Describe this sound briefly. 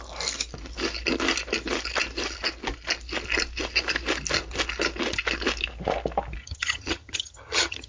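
Close-miked eating sounds.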